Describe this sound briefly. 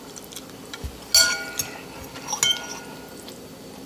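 Metal fork clinking against a ceramic bowl.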